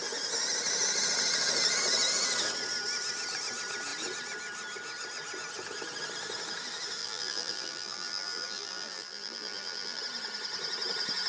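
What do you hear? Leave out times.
Electric drive motor and gearbox of a WPL B36 radio-controlled 6x6 truck whining as it drives, with a thin steady high tone under a hissing high whine.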